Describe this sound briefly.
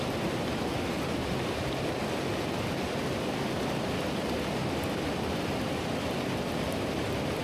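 Mountain stream rushing over rocks.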